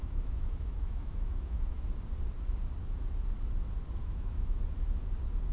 2am and the owls are calling again. It seems OK but not perfect.
West Midlands, England, United Kingdom, October 2021